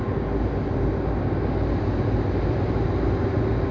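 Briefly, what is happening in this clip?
Airbus Voyager KC3's twin Rolls-Royce Trent 700 turbofans running at taxi power: a steady jet rumble and whine that grows gradually louder as the aircraft taxis closer and turns onto the runway.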